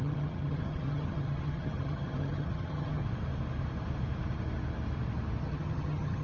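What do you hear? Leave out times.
Steady low drone of a semi truck's engine and road noise, heard from inside the cab while cruising at highway speed.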